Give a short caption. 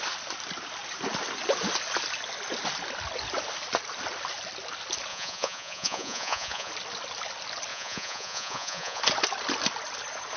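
Shallow muddy creek running and trickling, with many small rustles and knocks from someone moving along the bank through leafy undergrowth.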